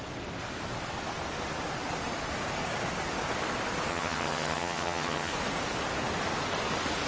Unnamed Road, Plitvički Ljeskovac, Croatie - Plitvice Lake
Water falls, Plitvice Lakes, Croatia, Zoom H6